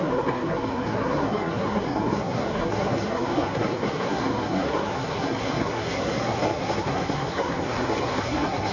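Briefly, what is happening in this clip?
Interior running noise of an Osaka Metro 31 series subway train travelling through the tunnel: a steady rush of wheels on rail with clickety-clack from the track joints.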